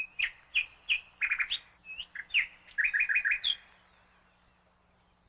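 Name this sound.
bird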